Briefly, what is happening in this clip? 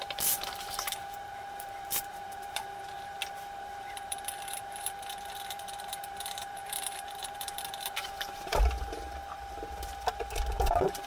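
Small metallic clicks and taps of a screwdriver working the screws out of a hand saw's wooden handle.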